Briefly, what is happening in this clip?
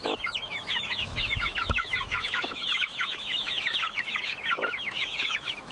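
Baby chicks peeping continuously in a dense, rapid chorus, with a few low clucks from the broody hen.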